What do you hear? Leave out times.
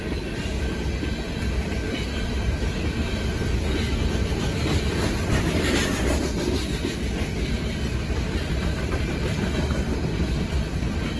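Empty steel gondola cars of a freight train rolling past steadily, their wheels clattering over the rail joints with a continuous rumble.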